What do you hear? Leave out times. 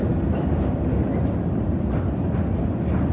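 Freight cars rolling past at a crossing.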